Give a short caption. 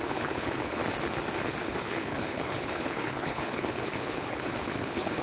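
Steady monsoon-season rain falling, an even hiss with a few sharper drop ticks.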